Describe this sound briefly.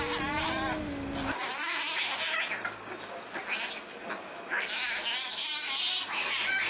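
Domestic cats fighting.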